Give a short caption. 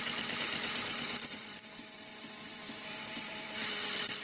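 Old South Bend metal lathe turning the outside diameter of a sprocket ring with a carbide insert tool, the cut now biting and throwing chips.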